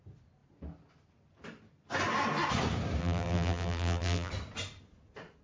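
A 5.8-litre Ford V8 being cranked over by its starter in a start attempt. It begins about one and a half seconds in, runs loudly for about three seconds, then stops, with a few knocks afterwards. This is the first attempt to start the rebuilt engine since it was on the stand, on a battery the owner calls a bit suspect.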